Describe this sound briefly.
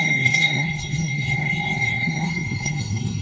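Goats in a grazing herd bleating now and then over a low steady rumble.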